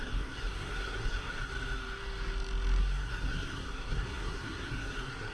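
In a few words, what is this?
snowmobile engine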